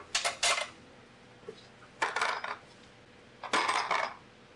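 Loose metal parts and hand tools clinking and clattering in three short bursts while a DeWalt 788 scroll saw is taken apart by hand.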